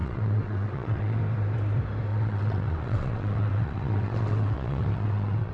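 Steady rumble of road traffic crossing the concrete highway bridge overhead, a continuous low drone with no breaks.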